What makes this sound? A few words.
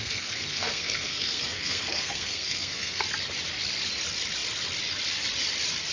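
swallows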